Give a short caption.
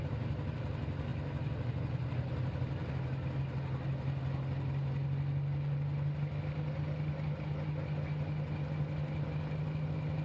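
Super stock pulling tractor's turbocharged diesel engine running steadily while hooked to the weight-transfer sled.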